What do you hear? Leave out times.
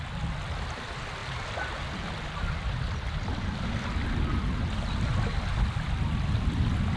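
Small wind-driven waves lapping and washing onto a muddy lakeshore.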